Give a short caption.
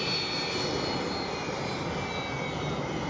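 Boeing 747 freighter's four turbofan engines running as it rolls along the runway: a steady jet roar with a high whine that rises.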